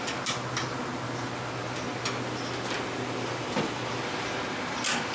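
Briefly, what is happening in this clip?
Scattered single sharp clicks and clinks of tools and metal parts as the nuts are undone and the stator core is worked out of a GM 10SI/12SI alternator case.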